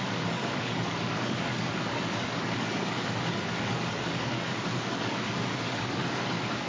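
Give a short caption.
Steady rushing background noise, even and unbroken, with no distinct events.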